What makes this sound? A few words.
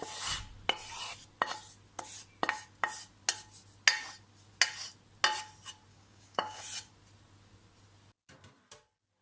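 spatula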